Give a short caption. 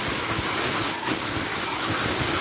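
Spray jet blasting over a bare cylinder head: a loud, steady hissing rush that starts abruptly and keeps going, with a few brief dips along the way.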